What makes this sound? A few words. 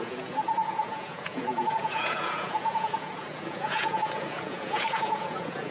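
animal call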